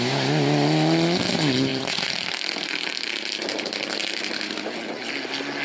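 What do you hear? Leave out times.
Mitsubishi Lancer Evolution rally car's turbocharged four-cylinder engine accelerating hard, its pitch climbing and dropping at each upshift.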